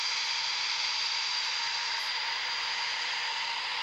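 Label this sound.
jet engine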